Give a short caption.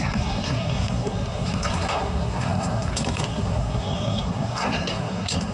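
Metal crab tongs clicking and scraping on the shells of live blue crabs, with scattered sharp clacks as the crabs are gripped and dropped into a steel steamer pot. A low steady rumble runs underneath.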